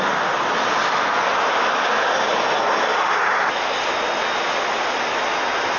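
Jet engine noise of an Airbus A320 rolling down the runway, swelling louder, then cut off abruptly about three and a half seconds in to a steadier, lower jet noise of an airliner at the gate.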